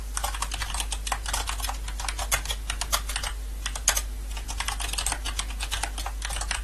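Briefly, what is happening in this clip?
Typing on a computer keyboard: quick, irregular key clicks with a few short pauses, over a steady low hum.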